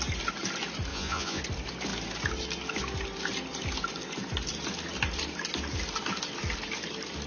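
Water trickling and splashing down a homemade cement tabletop waterfall fountain, with many small drips.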